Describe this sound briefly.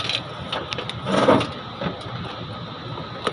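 Electrical wire and cable being handled and pulled out by hand: soft rustling and scattered light clicks.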